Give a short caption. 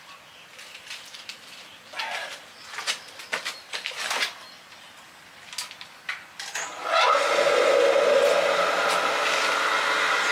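A few light knocks and clicks.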